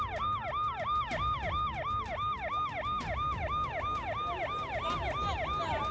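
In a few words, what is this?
siren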